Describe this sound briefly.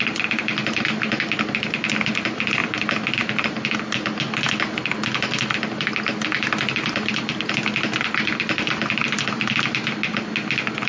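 Fast typing on a QK75N mechanical keyboard with Neo White linear switches mounted on a polycarbonate (PC) plate: a dense, continuous stream of key clacks.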